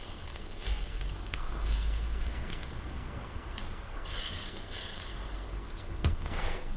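Stainless steel mesh wick and coil of a Steamboy Storm Rider 2.1 rebuildable atomizer sizzling and hissing in short spells as it is pulse-fired with e-liquid on it, with a few sharp ticks. The mesh is being pulse-oxidised.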